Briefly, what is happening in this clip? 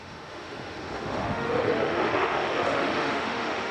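Lockheed C-130 Hercules' four turboprop engines running loud and steady as it rolls on a grass runway, a low propeller hum with a thin high turbine whine.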